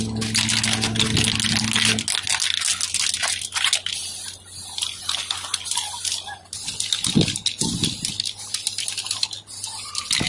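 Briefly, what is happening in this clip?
Kraft paper crinkling and rustling as it is handled, with the hiss of an aerosol spray-paint can spraying steel pipes.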